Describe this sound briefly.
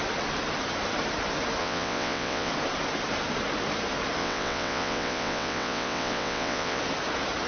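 Steady rain, an even, unchanging hiss with no single drops standing out.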